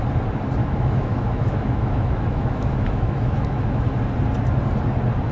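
Inside the cab of a GMC Sierra 1500 with the 6.2-litre V8 cruising in seventh gear under light throttle while towing a heavy travel trailer: a steady low engine drone mixed with road and tyre noise.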